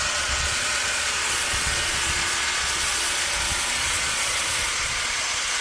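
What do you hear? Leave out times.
Cordless hammer drill boring an anchor hole into concrete.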